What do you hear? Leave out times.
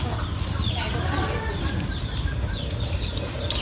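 Small birds chirping on and off in the background, short high calls scattered throughout, over a low steady rumble.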